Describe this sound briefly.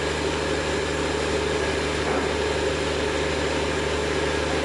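Steady hiss of cleaning equipment working a hose over a railway coach floor.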